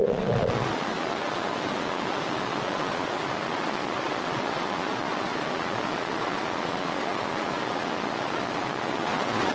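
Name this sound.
stream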